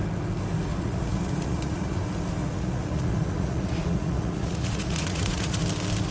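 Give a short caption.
Gas burner flame running steadily under a small lidded pan, with a steady low kitchen hum.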